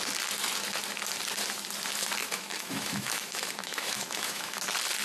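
Clear plastic packaging around a squishy toy crinkling in irregular crackles as it is handled and squeezed.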